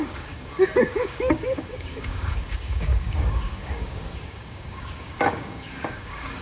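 A few faint short voice sounds in the first two seconds, then a single sharp knock about five and a half seconds in, over a low rumble.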